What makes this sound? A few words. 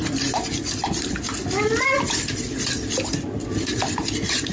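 whisk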